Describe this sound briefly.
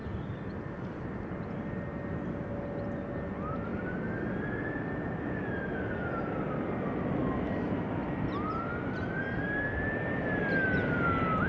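Distant rumble of a Boeing 747's four jet engines cruising high overhead, growing steadily louder.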